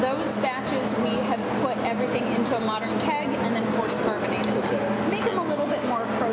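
Conversational speech, mainly a woman talking, over a steady low hum.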